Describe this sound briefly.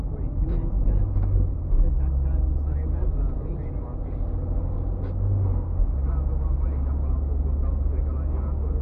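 Steady low rumble of a car driving, heard inside the cabin: engine and tyre noise on the road.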